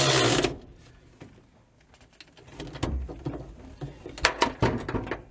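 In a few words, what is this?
cordless ratchet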